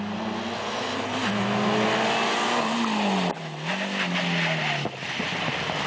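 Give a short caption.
Mitsubishi Lancer Evo IX's turbocharged four-cylinder engine driven hard, revving up and dropping back again and again, with abrupt breaks at gear changes and lifts off the throttle.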